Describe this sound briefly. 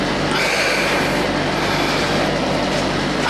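A man breathing hard through a set of dumbbell bench presses.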